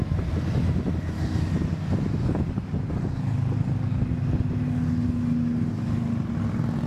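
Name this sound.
motorcycle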